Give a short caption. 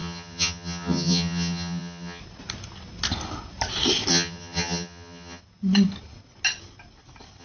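Close-up eating sounds: a person chewing wontons.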